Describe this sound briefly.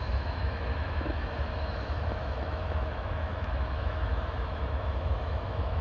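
Distant airliner jet engines running steadily across the airfield: a low rumble under a faint, steady whine.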